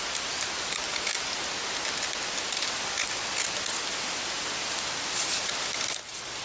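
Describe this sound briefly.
Irregular sharp clicks and scratches as hands and a small pointed tool pick and scrape at the bark and crumbly wood of a silver birch root, over a faint steady hiss.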